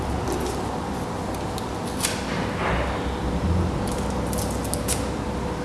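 Scissors snipping heat-resistant tape, a few short sharp clicks with light handling of the tape and paper, the loudest snip about two seconds in.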